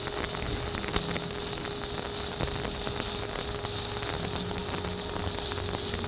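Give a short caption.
Stick-welding arc from a 3/32-inch 7018 electrode at about 90 amps burning steadily on a root pass, an even crackling hiss with faint scattered pops. A steady hum runs underneath.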